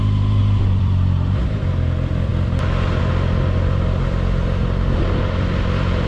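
Kawasaki ZX-6R inline-four engine running at low revs as the bike pulls away from a stop and rolls slowly. A steady hiss joins it about two and a half seconds in.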